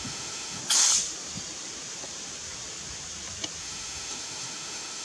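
A short, loud hiss of escaping CO2 gas about a second in, as a gas cylinder is fitted to the air rifle, followed later by a few faint clicks.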